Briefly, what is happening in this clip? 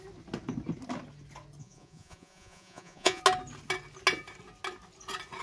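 Metal cookware clattering.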